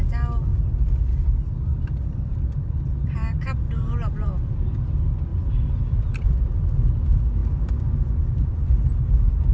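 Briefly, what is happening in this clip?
Inside a moving car: the steady low rumble of the engine and tyres on the road while driving slowly.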